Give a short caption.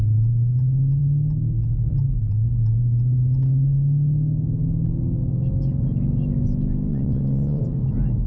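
A car's engine heard from inside the cabin while driving. It runs steadily for stretches, and its pitch climbs and falls back several times as the car accelerates.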